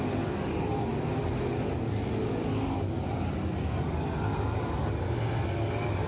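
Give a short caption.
A field of 604 crate late models with small-block Chevrolet V8 engines running on the dirt oval, a loud, steady engine drone as cars pass the front stretch.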